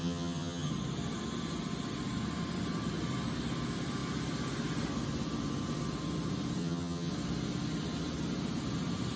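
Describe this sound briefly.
Hydraulic scrap metal baler running as its rams open the chamber and push out a compressed bale.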